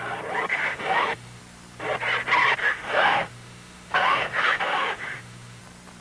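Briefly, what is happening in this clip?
Hand file rasping across saw teeth in quick repeated strokes: three runs of filing with short pauses between them, the teeth being sharpened. A steady low hum runs underneath.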